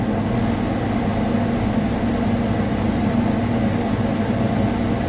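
Steady low background hum, with a constant drone near 200–250 Hz and no bird calls.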